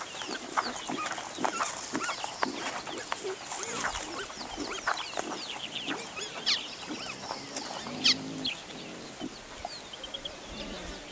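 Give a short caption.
Warthog piglets grunting and squealing as they jostle to suckle.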